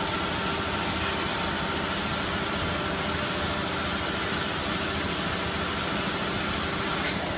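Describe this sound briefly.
PET preform injection moulding machine running a 32-cavity mould through a cycle.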